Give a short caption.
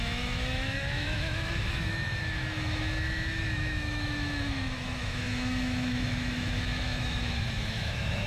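Sport motorcycle engine running under way, its pitch rising and falling smoothly as the throttle opens and closes through the bends.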